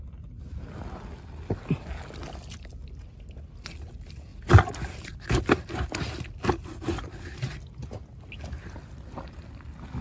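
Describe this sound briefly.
Hands digging into a crab burrow in wet mud.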